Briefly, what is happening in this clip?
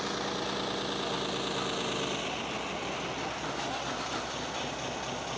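Large RC Caterpillar dump truck's engine sound idling steadily.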